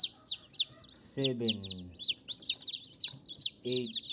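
Newly hatched chicks (Rhode Island Red, Black Australorp and Barred Plymouth Rock) peeping rapidly and without pause. Two short low voice-like sounds come in, a falling one about one and a half seconds in and a brief one near the end.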